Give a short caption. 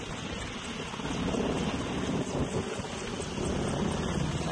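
Sikorsky UH-60 Black Hawk military helicopter passing low overhead, its rotor and engines loud and steady.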